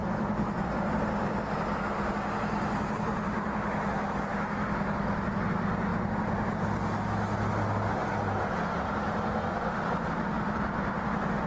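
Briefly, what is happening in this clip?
Norfolk Southern diesel-electric locomotives rolling past, a steady loud engine drone mixed with wheel and rail noise.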